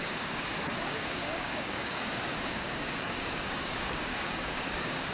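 Steady rush of water pouring over a low, wide river waterfall.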